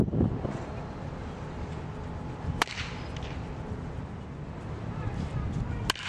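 A wooden baseball bat hitting a ball twice in batting practice: two sharp cracks, one about two and a half seconds in and another near the end.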